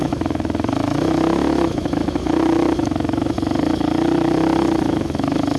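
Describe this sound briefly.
Dirt bike engine running steadily while being ridden over rocky trail, its pitch rising and falling with the throttle, with occasional short rattles and knocks.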